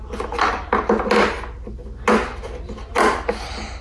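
A series of sharp, irregular clicks and knocks of hard plastic and metal as hands work at a kart's battery compartment, fitting small cylindrical batteries into place.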